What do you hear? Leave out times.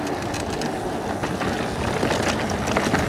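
Mountain bike rolling over a stony dirt trail: tyres crunching on loose gravel and leaves, with a constant rattle and many small knocks from the bike over the bumps.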